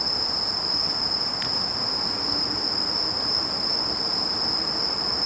대한민국 서울특별시 서초구 우면동 627-1 - Rural Area, Umyeon-dong, Night
Rural Area, Umyeon-dong, Night, automobile passing by
우면동 주택가, 밤, 오토바이